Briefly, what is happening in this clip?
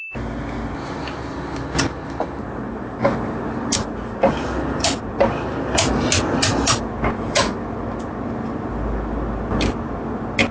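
Small magnetic balls clicking and snapping together as they are set in place, in uneven runs of sharp clicks.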